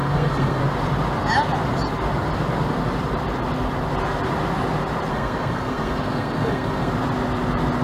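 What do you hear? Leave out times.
Steady road and tyre noise inside a car cabin at freeway speed.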